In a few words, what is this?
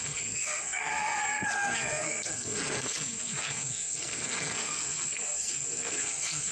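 rooster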